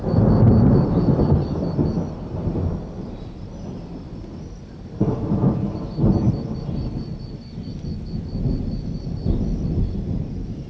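Rolling thunder: a rumble that swells to its loudest about half a second in and slowly fades, then a second crack about five and a half seconds in followed by more rumbling. Crickets chirp steadily behind it in a faint, high, pulsing trill.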